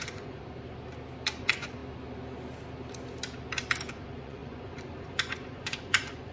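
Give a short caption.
Small hand ratchet clicking in short runs of a few clicks each, with pauses, as the screws holding a new filter to an automatic transmission's valve body are run down. A faint steady hum lies underneath.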